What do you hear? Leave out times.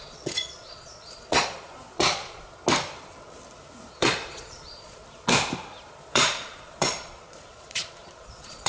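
Axe chopping into a fallen log.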